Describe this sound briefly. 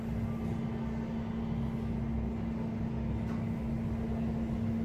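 Steady electrical hum with a low rumble inside a Schindler traction elevator car.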